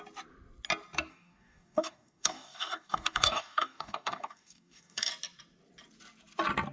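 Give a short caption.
Flathead screwdriver prying the front timing-chain cover off a Toyota 2AZ four-cylinder engine: irregular metallic clicks, knocks and short scrapes as the cover is worked loose.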